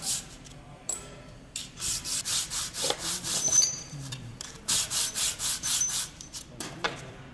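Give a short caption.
A metal hydraulic pump part being hand-lapped on abrasive cloth over a flat steel plate.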